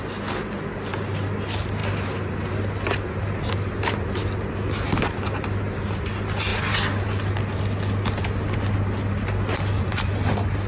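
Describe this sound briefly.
Hands handling a Pokémon Scarlet & Violet 151 card binder, its cover and elastic closure strap: rustling and scraping with scattered sharp clicks and taps.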